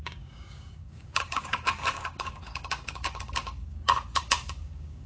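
A short scrape, then a rapid run of light, sharp clicking taps lasting about two seconds, followed by three more clicks a little later, like keys being typed.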